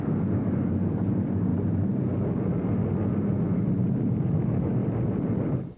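Steady, dense drone of attacking aircraft engines laid over battle footage, cutting off suddenly about five seconds in.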